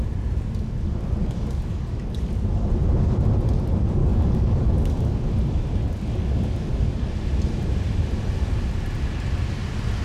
Calle Eduardo Cano, Sevilla, Spain - Rain & Rolling Thunder in Seville
A recording showing that it does actually rain in Seville. The last few the nights have featured thunder & lightning storms, quite tropical as the temperatures rise. Recorded on a balcony sheltered from the rain.
Recorder - Zoom H4N. Microphones - pair of Uši Pro by LOM, technique used; Spaced AB
26 April 2018, ~00:00